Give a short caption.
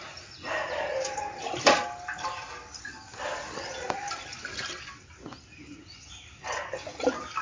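Water poured from a small vessel into an aluminium pot, splashing and trickling in short spells. After a break, dry palm-frond kindling crackles and rustles as it is pushed into a metal stick stove.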